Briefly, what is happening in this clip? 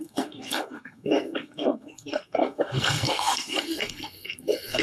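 A person biting into and chewing a slice of pineapple cheese pizza close to the microphone, with irregular wet mouth and chewing sounds.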